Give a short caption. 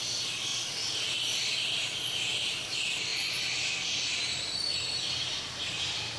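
Swiftlets twittering: a dense, steady high-pitched chirping chatter, with a low hum underneath.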